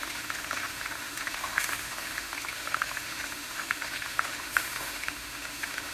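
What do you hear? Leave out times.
Sliced onion rings frying in hot oil in a pan: a steady sizzle dotted with many small crackles and pops.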